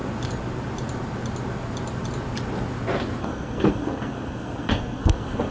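Irregular light clicks and taps over a steady low hum. They come more often and louder in the second half, with one sharper knock about five seconds in.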